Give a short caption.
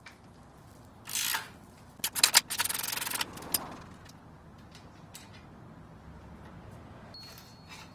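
Wrench working the long pivot bolt of a Yamaha YFZ450 upper A-arm: light ticks and metal rubbing.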